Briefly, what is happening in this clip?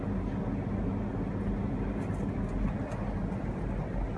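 Steady low rumble with a faint hum: background room noise.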